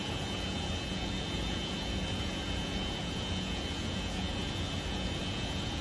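A loud, steady rushing noise with a deep rumble underneath and a faint high whine, unchanging throughout, like a running machine or fan.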